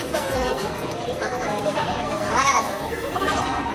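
Several people talking at once around a dining table: indistinct group chatter, with one voice briefly rising and falling in pitch about two and a half seconds in.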